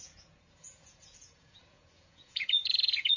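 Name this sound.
bird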